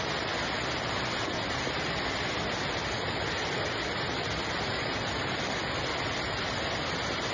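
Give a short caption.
Floodwater rushing fast along a street, a steady dense noise of moving water.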